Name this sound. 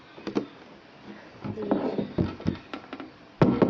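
pipe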